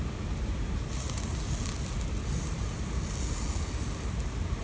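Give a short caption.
Cheese-topped shiitake mushrooms grilling on a wire grate over glowing charcoal.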